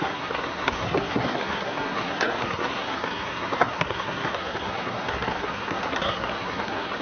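Rain falling steadily, with scattered louder drops striking close by.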